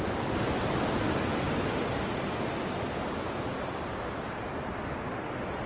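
Surf on a sandy beach: low waves breaking and washing up the shore in a steady rushing hiss that eases off a little about halfway through.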